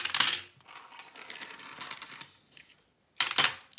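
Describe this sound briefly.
Flat glass gems clinking and rattling against each other and the tray as they are scattered and pushed around by hand, in about five separate bursts of clicks.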